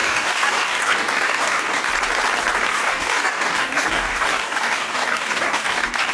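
Studio audience applauding steadily after a comedy monologue ends.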